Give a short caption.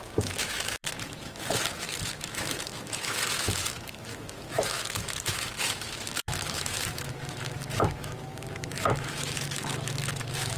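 Kitchen knife chopping vegetables on a wooden chopping board: yardlong beans being cut into short pieces.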